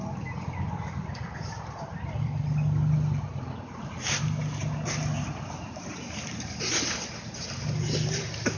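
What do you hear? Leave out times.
A low steady rumble that swells now and then, with faint murmuring voices and a few soft rustles of a cloth flag being folded by hand.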